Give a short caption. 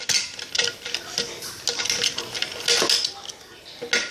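Irregular clicks and light clinks of small plastic and metal parts being handled: a toy locomotive is taken apart with a screwdriver, and its chassis, wheels and loose screws knock against the table and each other. The clicks come in scattered runs with brief pauses.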